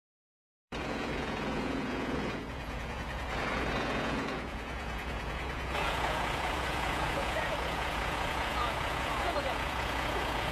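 After about a second of silence, roadside noise: a motor vehicle's engine running steadily with a low hum, and people talking in the background.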